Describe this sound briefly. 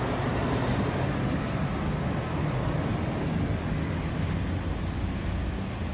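Boeing 757-236(SF) freighter's twin jet engines at takeoff-climb thrust, a loud, steady rumbling jet noise heard from the ground.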